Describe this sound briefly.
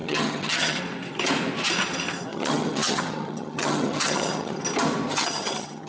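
Power press stamping metal strip fed through a 200 mm straightener and servo feeder.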